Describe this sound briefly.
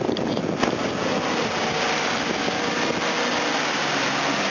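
Nissan Patrol GR 4x4 driving through a flooded ford and out of the water: its engine running under the steady rush of water splashing and sloshing off its tyres.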